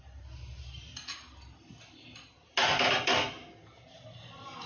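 A spoon and dishes clattering: two sharp knocks about half a second apart, a little under three seconds in. Before them come a few light taps of a spoon.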